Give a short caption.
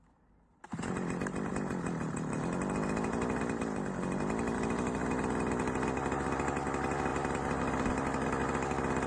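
Small two-stroke engine of a Chinese petrol brush cutter, started from cold.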